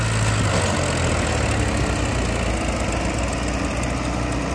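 Two diesel tractor engines, a Mahindra and a Powertrac, running steadily under load while pulling a heavily loaded trolley through soft sand.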